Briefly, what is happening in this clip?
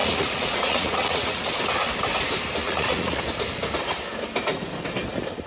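An eight-car JR Shikoku 8000 series electric limited-express train passing close by, wheels clacking over the rail joints.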